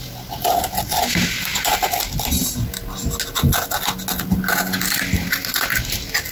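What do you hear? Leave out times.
Small kitchen knife slicing through a green chili pepper and a garlic clove held in the hand, a quick run of faint, crisp irregular cutting clicks as pieces drop into a clay bowl.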